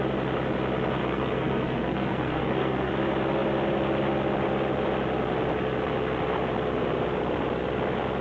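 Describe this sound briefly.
Diesel engine of a loaded Peterbilt log truck running steadily through loud exhaust stacks as the truck rolls down a gravel logging road. The engine note holds nearly constant, with small shifts in pitch.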